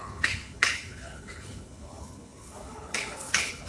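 Needle and thick cotton thread pulled through coarse jute sacking: four short scratchy rasps in two pairs, one pair just under a second in and the other a little after three seconds.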